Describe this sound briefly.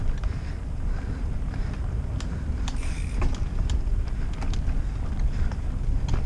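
Heavy wind rumble on the camera microphone and tyre noise from a mountain bike riding a dirt singletrack, with frequent short clicks and rattles from the bike over bumps.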